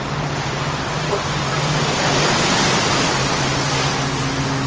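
A video soundtrack playing: a steady rushing noise over a low hum, swelling slightly about two and a half seconds in.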